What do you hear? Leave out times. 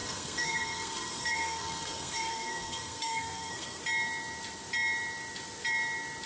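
Pacific National diesel freight locomotives passing slowly at close range, engines running.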